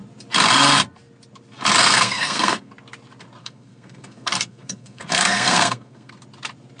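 Cordless power driver with a 7mm socket whirring in three short bursts, each half a second to a second long, as it backs out dash bolts. Light clicks of the socket and loose bolts fall between the bursts.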